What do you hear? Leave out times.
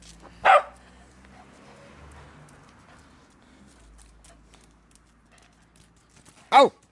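Small dog barking.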